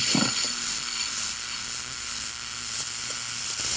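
MIG welding arc on aluminum from a Hobart IronMan 230 with a spool gun: a steady, nice and smooth hiss of spray transfer. The metal is hot from the previous bead, so the arc runs smooth without sputtering on the same settings.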